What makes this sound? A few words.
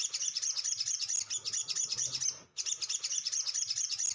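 sunbird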